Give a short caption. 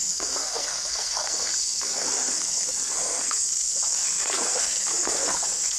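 Splashing and sloshing of shallow river water as people wade and reach into it, in irregular bursts, over a steady high-pitched drone of forest insects.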